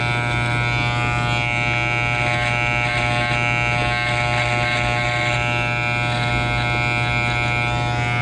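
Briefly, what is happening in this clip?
Corded T-blade hair trimmer running with a steady electric buzz as it lines the hairline around the ear.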